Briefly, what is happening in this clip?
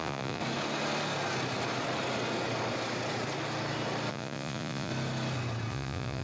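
Engine of the vehicle carrying the microphone, running steadily as it drives, loud and close.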